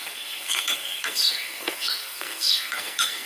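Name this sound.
cutlery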